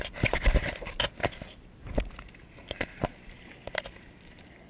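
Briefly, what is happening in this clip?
Water sloshing and splashing against a camera at the surface, with sharp knocks in between.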